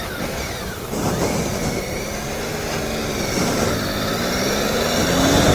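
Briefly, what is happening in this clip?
Triumph Tiger 800 XCx's inline-three engine pulling away from walking pace and accelerating.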